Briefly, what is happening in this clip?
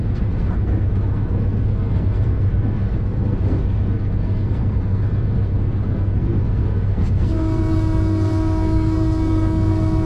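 Passenger train running along the track with a steady, loud rumble.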